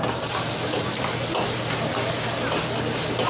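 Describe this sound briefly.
Swamp eel being stir-fried in a wok over high heat.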